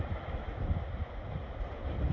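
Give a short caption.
Wind buffeting the microphone in uneven gusts: a rough, rumbling noise with no steady tone.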